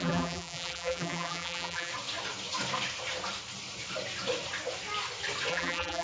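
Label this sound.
water tap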